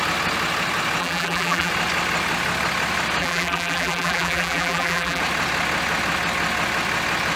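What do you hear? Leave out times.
International T444 7.3-litre diesel engine of a bucket truck running steadily at idle while it powers the aerial lift's boom.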